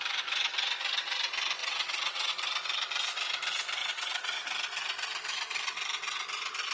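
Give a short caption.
Recorded diesel switcher engine sound from an ESU LokSound V5 Nano decoder, played through a tiny 8x12 mm sugar-cube speaker in an N scale Baldwin VO-1000 model. It runs steadily with a fast rhythmic chug as the model moves along the track, thin and tinny with almost no low end.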